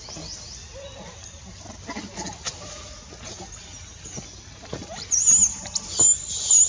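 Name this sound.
monkey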